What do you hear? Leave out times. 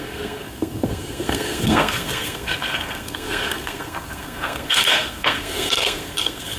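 Scattered sharp plastic clicks and handling noise from a USB cable plug and a rechargeable power-bank hand warmer being worked by hand.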